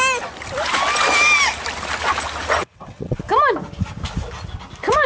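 A toddler's high voice over water splashing in a kiddie pool. After a sudden cut, a yellow Labrador retriever whines twice, each a short whine rising and falling in pitch, with a few light knocks between.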